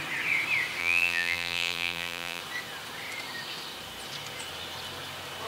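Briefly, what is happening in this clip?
Small birds chirping and twittering in repeated bursts over faint background noise.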